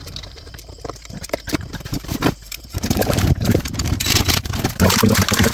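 Hands working on a metal electrical box and a thick rubber-jacketed cable: scattered small clicks and rustles, turning busier and louder from about halfway with dense handling noise.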